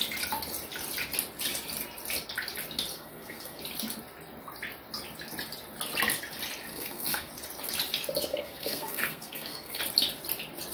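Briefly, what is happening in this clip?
Tap water running into a kitchen sink while fish are rinsed and cleaned by hand under it, with irregular splashes throughout.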